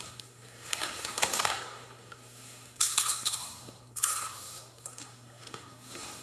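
Crunchy Takis Fuego rolled tortilla chips being chewed, the crunching coming in several irregular bursts with short pauses between, loudest a little past the middle.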